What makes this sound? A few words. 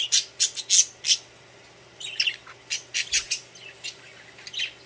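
budgerigar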